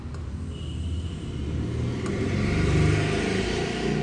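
A low rumble that builds to a peak about three seconds in, then eases off slightly.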